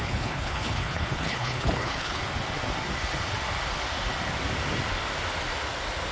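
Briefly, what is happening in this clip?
Twin-engine propeller airplane's engines running on the runway before takeoff.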